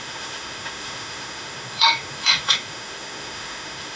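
Metal tool clinking against the engine's exposed valve train: three sharp metallic clicks about two seconds in, the first with a short ring.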